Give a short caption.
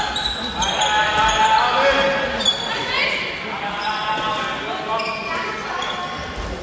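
Sounds of a women's handball match in a sports hall: the ball bouncing on the court floor and players and spectators shouting, with echo from the hall.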